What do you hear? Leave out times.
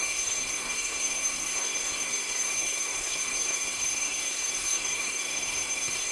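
Police helicopter's turbine engine and cabin noise, a steady, unchanging whine with a high hiss and several fixed high-pitched tones.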